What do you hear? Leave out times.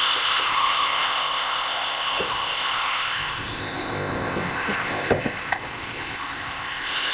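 Power screwdriver running in three long stretches as self-tapping screws are backed out of a car's plastic wheel-arch liner. Between the runs come a quick series of clicks and a few light knocks.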